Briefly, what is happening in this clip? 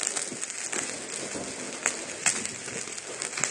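Wild boar meat sizzling on a hot grill pan: a steady crackle with scattered sharp pops of spitting fat.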